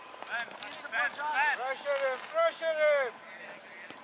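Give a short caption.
Distant, unintelligible shouts and calls from youth soccer players and sideline spectators, coming in short bursts throughout, with a few sharp knocks of the ball being kicked on turf.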